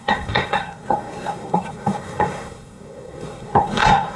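Spatula clicking and scraping against a frying pan while an omelette is rolled up in it: a quick run of sharp clicks with a short ring, lighter taps, a pause of about a second, then two louder knocks near the end.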